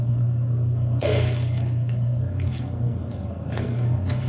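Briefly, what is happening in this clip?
A Lishi VA2T pick working the wafers of a Citroën, Renault or Peugeot lock cylinder: irregular small metallic clicks and ticks, with a few sharper clicks, over a low steady hum.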